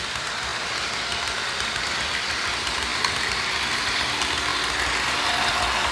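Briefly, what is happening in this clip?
HO scale model train running on the track: a steady rolling whir of the small motor and wheels on the rails that swells as the train passes close.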